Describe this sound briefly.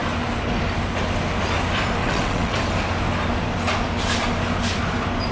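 Canadian National freight train cars rolling past: a steady rumble of steel wheels on the rails.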